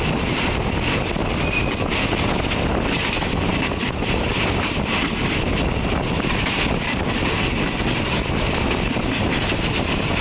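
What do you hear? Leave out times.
Steady running noise of a moving passenger train heard from a carriage window, with wind buffeting the microphone.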